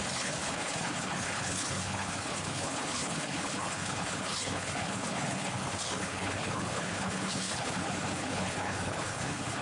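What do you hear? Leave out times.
Kubota DC-70 Plus combine harvester's diesel engine running steadily as the machine cuts and threshes rice.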